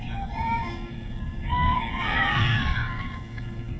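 Several voices shouting and calling out at once in short, high-pitched calls, most of them bunched about two to three seconds in, over a low rumble.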